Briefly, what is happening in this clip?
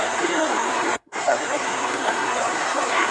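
Indistinct voices over a steady, dense outdoor din, with no clear words.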